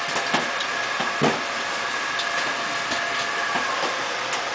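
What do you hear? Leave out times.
Light clicks of hand tools and fittings being worked on an air conditioner's outdoor unit.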